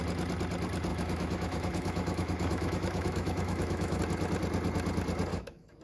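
Embroidery machine stitching a cut line, a steady fast run of needle strokes over a low hum, stopping near the end with a brief click.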